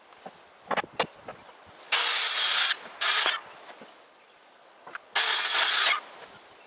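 A handheld power saw cutting lumber in three short runs, the middle one briefest, each starting and stopping abruptly. A few sharp knocks of wood come before them.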